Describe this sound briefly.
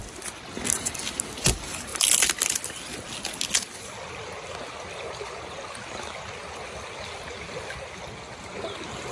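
A fixed-blade knife chopping into a dry stick against a log: more than a dozen sharp wooden knocks in irregular bunches.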